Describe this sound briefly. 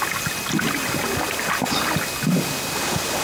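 Paddling a small boat on a river: irregular water splashes and drips from paddle strokes.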